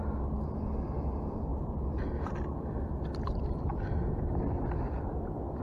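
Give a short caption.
Close handling noise as a small spotted sea trout is held and unhooked beside the boat: wet squishing, small splashes and scrapes over a steady low rumble.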